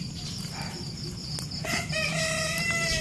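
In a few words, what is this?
rooster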